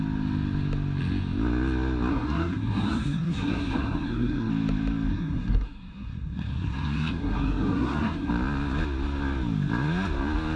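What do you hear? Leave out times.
Yamaha YZ250F single-cylinder four-stroke motocross engine heard from on the bike, revving up and falling back again and again as the rider works the throttle and gears.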